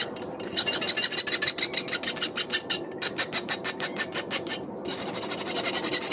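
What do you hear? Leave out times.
Farrier's rasp filing back and forth across the edge of a steel horseshoe, a quick run of rasping strokes.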